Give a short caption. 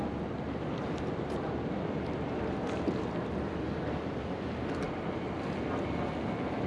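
Steady wind on the microphone with water lapping around a small boat, and a few faint ticks.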